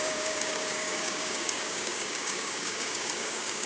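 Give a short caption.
N gauge model container train running along the layout track: a steady rolling rush with many light clicks from its wheels on the rails, slowly fading as it runs away.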